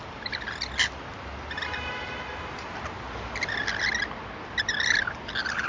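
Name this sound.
lorikeet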